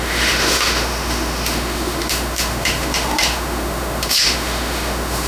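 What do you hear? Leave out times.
Backing liner being peeled off double-sided adhesive tape on a plastic guitar support.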